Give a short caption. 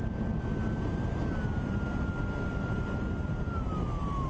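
Electric motor and propeller of an Apprentice S 15e RC trainer plane in flight.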